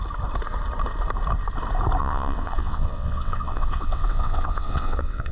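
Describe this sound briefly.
Muffled underwater sound from a submerged camera: water rushing and bubbling as a snorkeler swims and dives.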